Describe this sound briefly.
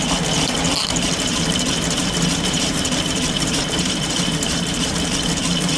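K'Nex model V8 engine running under battery power: its small electric drive motor whirring steadily with a faint high whine while the plastic pistons, camshafts and gears turn.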